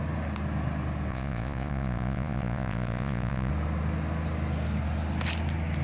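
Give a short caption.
A low, steady engine drone runs throughout, with a few sharp snaps or steps on the track.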